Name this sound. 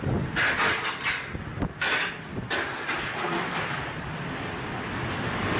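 wind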